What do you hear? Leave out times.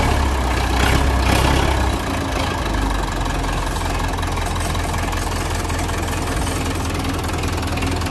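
Zetor 6718 tractor's diesel engine running at idle, with a few brief swells in level.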